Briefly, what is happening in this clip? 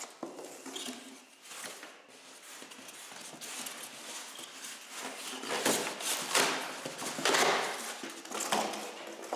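Cardboard box flaps being pulled open and a plastic-wrapped small engine being unpacked: crinkling plastic wrap and scraping cardboard in irregular bursts, with the odd thump of handling.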